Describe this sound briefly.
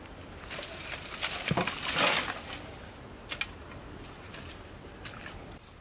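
A bundle of dry sticks and palm fronds rustles as it is carried.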